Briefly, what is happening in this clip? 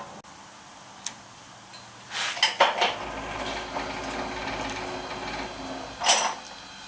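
Small metal tooling being handled: a dial test indicator and its holder clinking and rattling against steel as it is set up on a milling machine spindle, in three short bursts of clatter.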